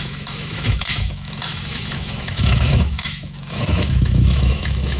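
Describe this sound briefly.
Manual caulking gun being worked.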